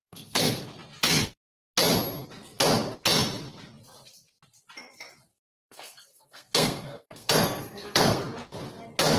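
Hammer blows against a thick masonry wall being broken open: a run of hard, ringing strikes about one to two a second, with a lull in the middle before a second run near the end.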